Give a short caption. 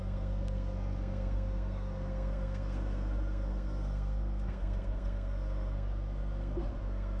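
John Deere 120 excavator's diesel engine running just after starting.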